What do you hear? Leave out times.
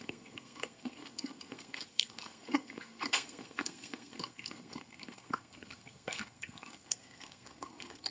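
Close-miked mouth sounds of biting and chewing slices of compressed cotton candy softened by coffee.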